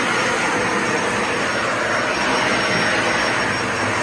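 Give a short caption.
Dyson Ball Animal 2 upright vacuum cleaner running as it is pushed over a rug.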